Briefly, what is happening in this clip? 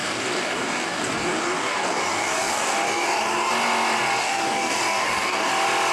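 Truck engine running loud and hard.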